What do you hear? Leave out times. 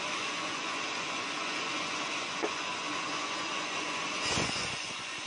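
Band sawmill running steadily as its blade saws through teak, a dense even whirring noise. Two sharp clicks and two heavier knocks break through it at intervals.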